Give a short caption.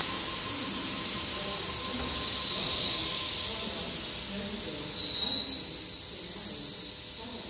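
Sydney Trains Waratah electric train pulling into an underground platform and slowing to a stop.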